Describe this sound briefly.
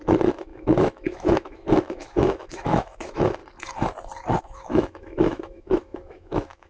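Crisp crunching and chewing of chunks of ice coated in green powder, bitten close to the microphone.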